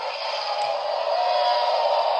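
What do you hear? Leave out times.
Recorded T-Rex roars played through the small built-in speaker of a Mattel Thrash 'n Devour T-Rex toy, thin-sounding with no deep bass.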